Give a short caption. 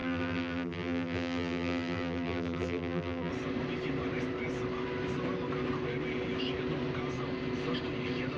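Case IH 1620 Axial-Flow combine harvesting corn under load, heard from inside the cab: a steady drone of the diesel engine and threshing machinery with a constant whine. A running crackle comes from stalks being snapped and pulled in through the corn header.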